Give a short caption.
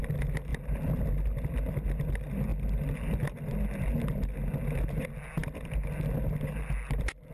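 Wind rushing over the microphone of an action camera on a mountain bike's front fork, with rumble from the front wheel rolling over a dirt trail.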